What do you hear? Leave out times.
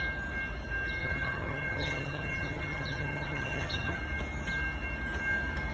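Grade-crossing warning bells ringing steadily, over the low rumble of a CSX diesel locomotive approaching slowly.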